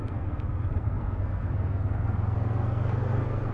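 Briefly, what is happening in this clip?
Yamaha MT25's parallel-twin engine running under way as the motorcycle climbs a road, its note slowly rising.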